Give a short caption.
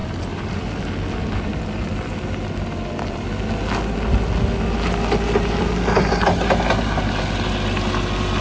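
Toyota forklift engine running.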